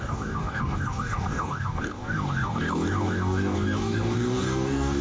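Police motorcycle siren in a rapid yelp, about four to five sweeps a second. About halfway through, a motorcycle engine revs up, its pitch climbing steadily.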